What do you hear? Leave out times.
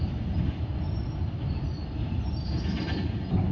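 Enclosed BCACBM-B car-carrier freight wagons rolling past: a low rumble of steel wheels on the rails, with short high-pitched wheel squeals and a few clanks.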